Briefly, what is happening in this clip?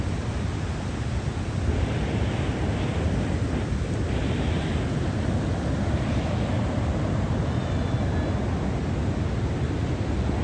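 Steady, loud rush of muddy floodwater pouring across a road, a constant noise with no rhythm.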